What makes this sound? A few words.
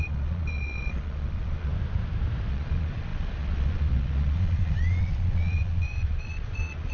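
variometer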